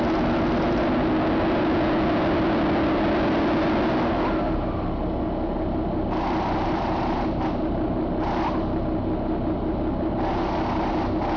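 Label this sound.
diesel engine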